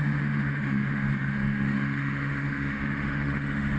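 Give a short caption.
Austin Seven monopost racing car's four-cylinder engine running hard, heard from a camera mounted on the car.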